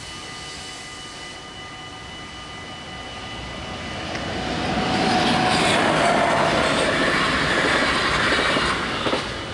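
NS DDAR double-deck train passing the level crossing: its rumble builds from about three and a half seconds in, is loudest for a few seconds, then drops away quickly near the end. Under it the crossing's warning bells ring steadily.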